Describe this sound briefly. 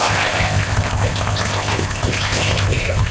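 River water sloshing and splashing around a person sitting chest-deep in a flowing river, over a low, uneven rumble.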